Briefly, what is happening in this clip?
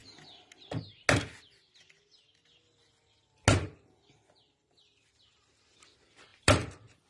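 Sharp metallic clicks and taps of a screwdriver and pliers working a retaining clip onto the Bendix drive shaft of a Paris-Rhône starter motor.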